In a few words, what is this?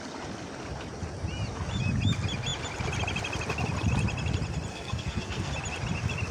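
waves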